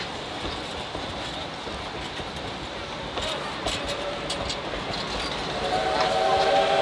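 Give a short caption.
Wooden passenger cars rolling past with steady rail noise and a few sharp clicks.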